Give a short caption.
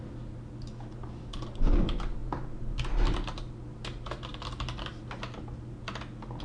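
Typing on a computer keyboard in short runs of key clicks.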